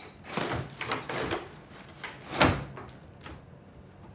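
Cardboard paint-set box being slid open and its plastic tray of paint tubes handled: scraping and rustling for about a second, then a sharp knock about two and a half seconds in as the tray is set down on a glass-topped table, and a lighter knock a second later.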